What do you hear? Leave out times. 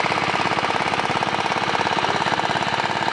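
A small engine running steadily at a fast, even knocking beat, without change in speed.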